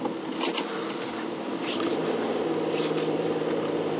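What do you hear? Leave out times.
Car driving slowly, heard from inside the cabin: a steady engine and road hum.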